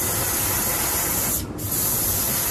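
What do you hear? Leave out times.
Iwata Eclipse airbrush spraying thick acrylic paint.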